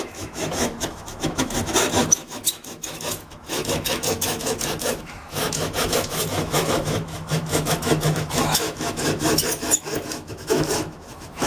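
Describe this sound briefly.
A hand tool sawing through ceiling sheetrock (drywall) in fast back-and-forth scraping strokes, with a few short pauses between runs.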